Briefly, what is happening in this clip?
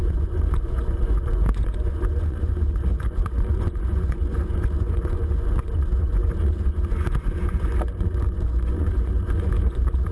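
Loud, steady rumble of wind buffeting and trail vibration through a handlebar-mounted GoPro as a 29er mountain bike rolls along dirt singletrack, with occasional sharp clicks and knocks from the bike rattling over bumps.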